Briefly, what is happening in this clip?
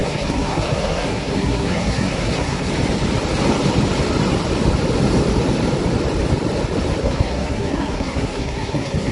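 Sea surf breaking and washing over black rocks at the shore: a steady, rushing roar of water.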